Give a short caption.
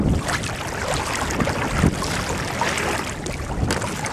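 Wind buffeting the microphone over choppy water lapping against a kayak's hull, with a couple of stronger gusts along the way.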